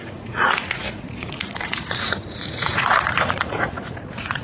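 Footsteps crunching on a gritty concrete floor, with scattered clicks. The loudest crunches come about half a second in and again about three seconds in.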